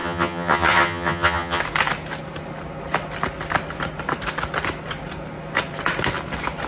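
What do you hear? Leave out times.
A deck of tarot cards being shuffled by hand.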